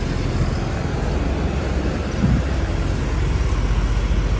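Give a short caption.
Steady outdoor street ambience.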